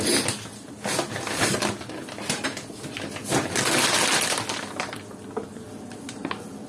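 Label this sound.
paper bag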